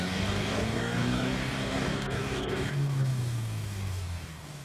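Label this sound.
4WD engine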